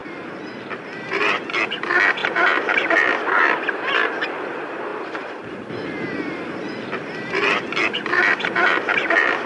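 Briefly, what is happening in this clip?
European shag calling.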